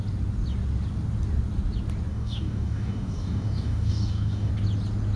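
Birds giving short, high chirps here and there over a steady low rumble.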